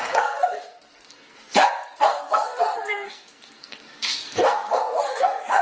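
Short, high-pitched animal calls in bursts: one sharp call about one and a half seconds in, a quick run of shorter calls after it, and another run near the end.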